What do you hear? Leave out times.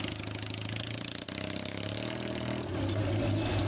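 Yamaha XS650 parallel-twin motorcycle engine running as the bike pulls away and accelerates down the street.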